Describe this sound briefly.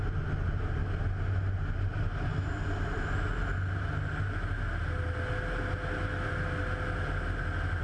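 Rotec R3600 nine-cylinder radial engine of a Hatz Classic biplane running in flight, its low note shifting with power changes a few times. Heavy airflow noise buffets the wing-mounted microphone.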